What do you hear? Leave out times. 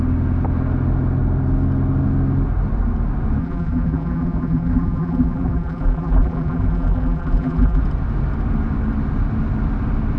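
BMW roadster's engine running at a steady cruise, heard on board with road and wind noise.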